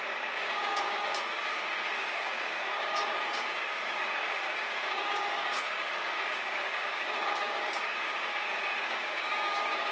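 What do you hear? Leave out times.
Metal shaper running steadily, its ram stroking back and forth as the tool takes a heavy cut in a metal block.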